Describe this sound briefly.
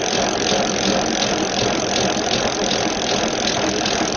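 A steady hiss that starts abruptly.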